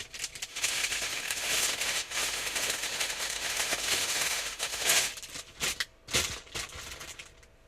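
Thin clear plastic bag crinkling and rustling as a terry-cloth hair band is pulled out of it. The crinkling is continuous for about five seconds, followed by a few scattered crackles before it dies away.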